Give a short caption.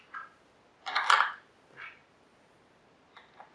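Plywood and MDF jig parts being handled by hand: a string of irregular short knocks and scrapes as a block is set on the sled and slid into place, with a bolt and washer fitted through it.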